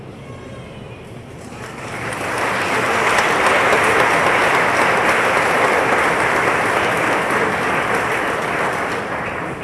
Iglesia de Santa Bárbara, Mompós, Bolívar, Colombia - Concierto en la iglesia De Santa Bárbara
Concierto de Semana Santa en la iglesia de Santa Barbara. El repertorio estuvo a cargo de la Camerata Heróica, un ensamble de jóvenes de Cartagena, Colombia.
April 2022